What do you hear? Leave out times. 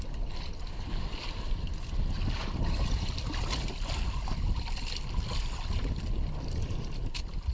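Steady wind on the microphone and water washing against a small outrigger fishing boat at sea.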